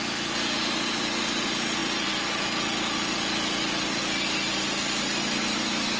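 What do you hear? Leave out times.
Wood-Mizer LT15 portable band sawmill cutting a small hickory log: its gas engine runs steadily under load while the band blade hisses through the wood.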